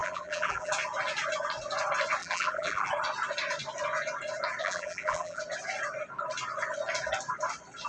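Stew chicken gravy bubbling and sizzling in an open pan, a dense, continuous crackle of small pops.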